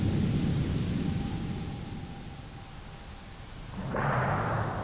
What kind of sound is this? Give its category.
Sound effects > Natural elements and explosions